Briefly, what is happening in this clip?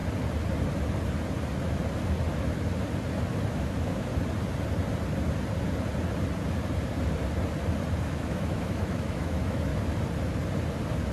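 Small waterfall on a mountain stream, water rushing steadily over a rock ledge into a pool below.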